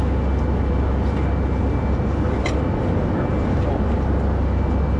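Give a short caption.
Steady cabin noise inside an Airbus A319: a loud, even rumble of the jet engines and airflow, with a faint high steady whine.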